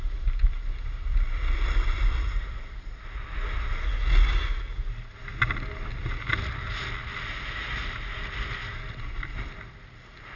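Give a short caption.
Snowboard sliding and scraping over packed snow, rising and falling in waves as the board turns, with wind rumbling on the camera's microphone.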